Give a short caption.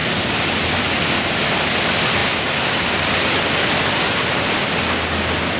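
Steady rushing of the Lehner waterfall's mountain torrent, loud and unbroken.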